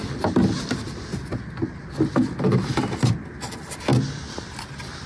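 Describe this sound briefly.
Sharp plastic clicks and snaps as the hinged cover of an outdoor breaker box is unclipped and the circuit breaker is handled.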